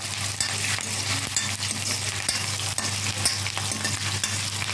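Onion and curry leaves frying in hot oil in an iron kadhai, sizzling steadily with many small crackles and pops from the curry leaves, while a metal ladle stirs them round the pan. A steady low hum runs underneath.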